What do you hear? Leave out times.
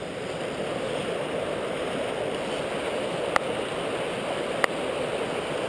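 A fast mountain stream swollen with rainwater, rushing steadily over rocks. A few sharp clicks or knocks cut through it.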